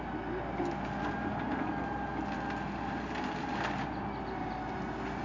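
Builtrite Model 88-TM truck-mounted loader running steadily with a constant whine while its grapple crushes and lifts a pile of tree brush, the branches cracking and snapping several times.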